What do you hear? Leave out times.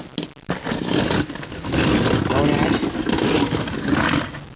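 Hand-pushed Lego robots clattering on a wooden floor.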